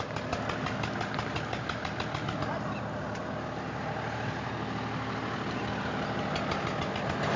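Diesel engine of a four-wheel-drive John Deere tractor running steadily as it drives along a gravel track, with a rapid ticking clatter over the first few seconds.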